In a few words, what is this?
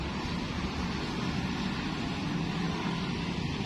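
level crossing alarm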